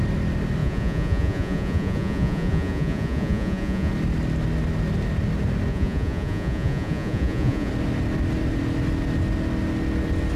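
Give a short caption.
Cabin noise inside an Airbus A380-800: a steady, loud rumble of the engines and airflow, with a few steady tones over it.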